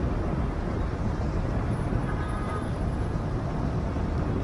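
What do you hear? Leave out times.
Steady road and engine rumble of a car driving on a highway alongside heavy trucks.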